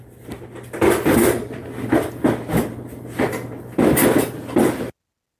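A string of irregular knocks and rattles, stopping abruptly about five seconds in as the recording cuts off.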